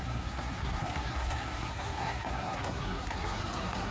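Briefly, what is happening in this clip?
2013 Ford F-150 pickup driving slowly past on gravel: its engine running with a steady low rumble, tyres crunching over the stones with scattered sharp pops.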